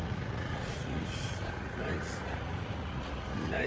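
A vehicle engine running nearby: a steady low rumble under a hiss.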